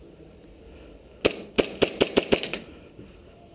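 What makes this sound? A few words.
airsoft pistol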